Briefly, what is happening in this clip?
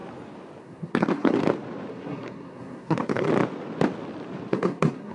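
Aerial fireworks bursting.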